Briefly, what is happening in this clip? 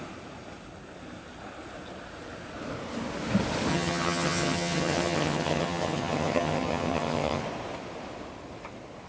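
Waves breaking on the shore.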